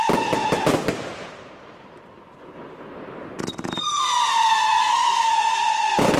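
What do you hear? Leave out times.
Kingsmen Evolution fireworks compound firing volleys of whistling tails.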